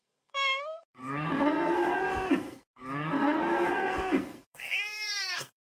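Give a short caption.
A run of separate animal calls.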